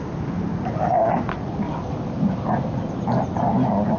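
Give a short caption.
Two dogs play-fighting, growling and snarling at each other as they wrestle.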